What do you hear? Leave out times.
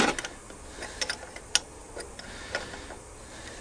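Light metallic clicks and clinks of a hand wrench working a bolt on a lathe's cross-slide feed-screw bracket as it is tightened, about a dozen, spaced irregularly.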